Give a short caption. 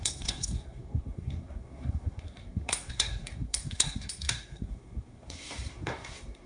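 Hometrends ceiling fan's pull-chain switch being worked up to high speed: a series of sharp clicks with the chain jangling against the brass switch housing, over the low steady hum of the running motor.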